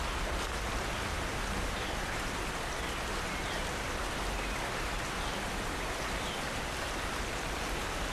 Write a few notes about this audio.
It was a rainy noon in April during the covid-19 lockdown. Recorded on a balcony towards the courtyard. Zoom H5 with X/Y-microphone